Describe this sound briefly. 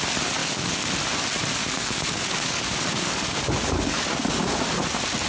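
Heavy rain pouring steadily onto stone paving and foliage, a constant dense hiss.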